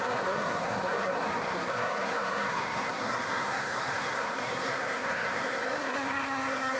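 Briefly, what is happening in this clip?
Several small two-stroke racing outboard motors on hydroplanes running hard together, their overlapping engine notes holding a steady high pitch.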